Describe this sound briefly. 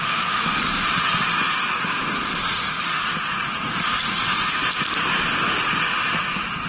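Skis scraping and carving over hard-packed snow on a fast downhill run.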